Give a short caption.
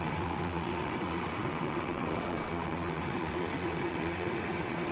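Airbus A330-300 jet airliner's twin turbofan engines running steadily at low power as it taxis.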